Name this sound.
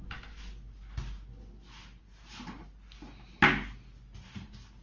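handling noise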